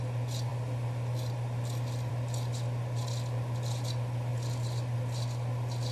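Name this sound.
straight razor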